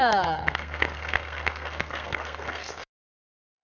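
Audience applause that follows a brief spoken phrase and cuts off suddenly about three seconds in.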